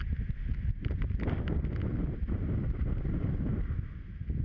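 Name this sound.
wind and water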